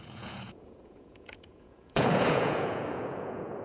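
A single hunting-rifle shot just over two seconds in, its report echoing through the forest and dying away over about two seconds.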